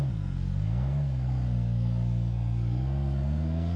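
Four-wheel-drive competition truck's engine revving under load, its pitch dipping and rising a couple of times, then climbing steadily over the last two seconds.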